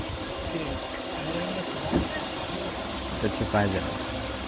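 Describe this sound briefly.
Steady low mechanical hum.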